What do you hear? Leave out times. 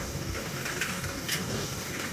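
Street ambience: a steady low rumble and hum under a faint high hiss.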